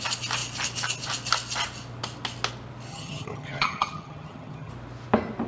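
Hand pepper mill grinding black peppercorns, a fast, dense run of gritty clicks that stops about two seconds in. A few light clinks follow, and a sharp knock near the end.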